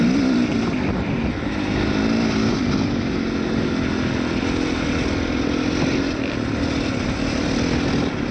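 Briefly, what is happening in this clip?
Four-stroke motocross bike engine revving hard under acceleration, heard from on board the bike. Its pitch climbs and drops back several times as it shifts up through the gears, over steady wind and road rush.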